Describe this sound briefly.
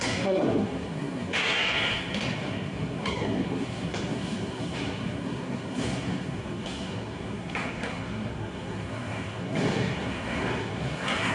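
Gym equipment knocking: a few light knocks.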